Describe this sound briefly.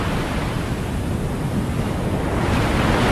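Bose Sleepbuds 2 'Swell' noise-masking sound.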